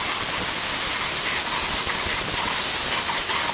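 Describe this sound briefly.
Coolant spraying inside a twin-turret CNC lathe's enclosure while it machines a part: a loud, steady hiss.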